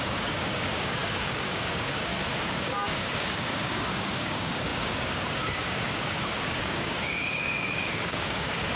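Dam-release floodwater rushing through the river channel: a steady, loud wash of churning whitewater, with rain falling. Two short high-pitched tones sound briefly, about seven and a half seconds in and again near the end.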